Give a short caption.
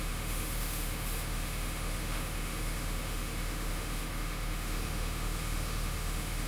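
Diesel engine of a JCB excavator idling steadily, an even low drone that holds without change.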